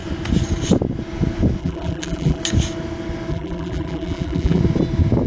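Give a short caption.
NSB Class 70 electric multiple unit standing at the platform, its onboard equipment giving a steady hum of a few fixed tones, under irregular low thumps.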